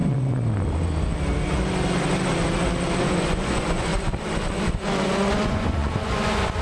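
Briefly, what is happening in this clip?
A camera drone's electric motors and propellers whining steadily over wind rush.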